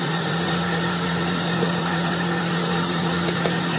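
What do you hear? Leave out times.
A workshop power tool running steadily.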